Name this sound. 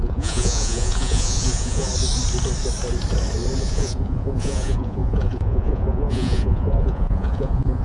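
spray can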